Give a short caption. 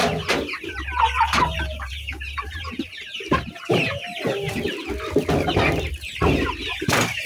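Eight-week-old chickens clucking in many short, irregular calls.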